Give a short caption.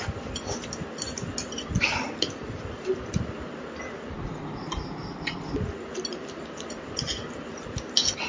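Metal fork and spoon clinking and scraping on a plate of instant noodles in scattered short clicks, with slurping and chewing as the noodles are eaten.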